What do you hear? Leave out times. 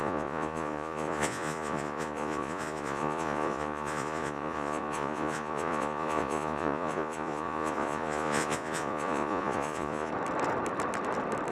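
Steady rush of wind over the microphone and tyre noise from a road bike riding at about 35 mph, with many small rattling clicks throughout.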